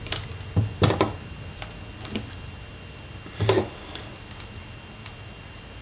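Scattered light clicks and taps as beaded metal wire is handled and bent, about eight in all, the loudest about three and a half seconds in.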